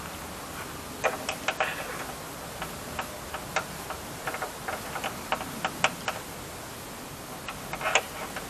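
Irregular light clicks and taps, coming in small clusters, from plastic trim parts and the rubber door seal being handled on a car door.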